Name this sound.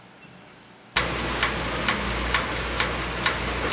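oven timer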